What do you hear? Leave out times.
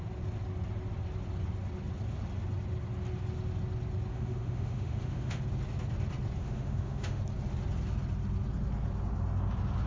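Route bus running along the road, heard from inside the cabin: a steady low engine drone with tyre and road noise.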